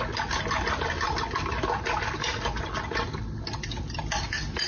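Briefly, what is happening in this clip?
Eggs being stirred briskly in a glass bowl.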